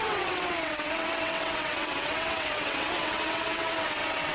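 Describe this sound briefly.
FPV racing quadcopter's brushless motors and propellers whining, heard through the onboard camera, the pitch rising and falling constantly with the throttle as it flies.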